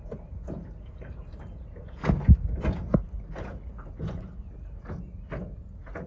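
Irregular light knocks and taps on a jon boat's hull, with a louder thump about two and a half seconds in, over a steady low rumble.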